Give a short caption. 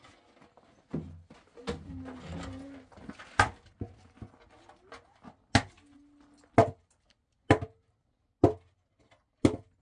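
Repeated sharp knocks.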